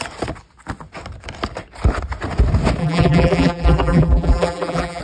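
Hands handling and opening a worn cardboard K-ration box: cardboard and paper crinkling and rustling, with a run of sharper crackles and knocks in the second half.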